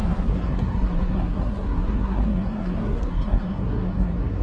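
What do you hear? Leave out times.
BMW 330d E93 convertible's 3.0-litre straight-six diesel running at speed with the roof down, heard from the driver's seat.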